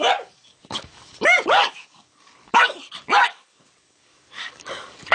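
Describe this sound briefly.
Pug barking repeatedly at a knitted hat on the floor, in short runs of two or three barks with brief pauses between them: defensive barking at an object it is wary of.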